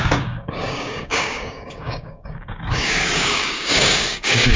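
A man's breathy, stifled laughter close to a microphone: a series of heavy exhalations and sighs, loudest near the end.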